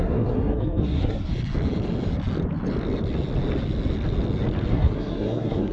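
Wind rumbling on the microphone over a boat's outboard motor running steadily.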